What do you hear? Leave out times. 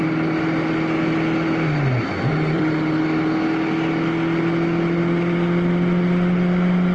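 Motor vehicle engine running at a steady cruise over road and wind hiss.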